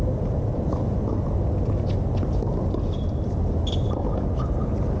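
Steady low rumble of outdoor background noise, with a few faint sharp knocks of a tennis ball struck by rackets in a rally, and two brief high squeaks, tennis shoes on the hard court, about three to four seconds in.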